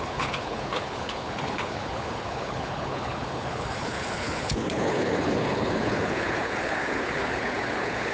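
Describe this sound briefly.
Steady hiss of a canister gas camp stove burner under a mess tin of water at the boil.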